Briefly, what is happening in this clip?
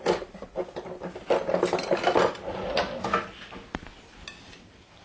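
A slice of crisp-crusted pizza being cut free and lifted out.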